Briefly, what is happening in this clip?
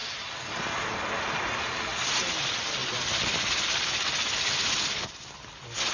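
Small novelty ground firework hissing as it burns and throws sparks.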